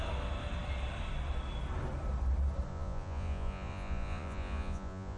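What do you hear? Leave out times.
Steady low background rumble.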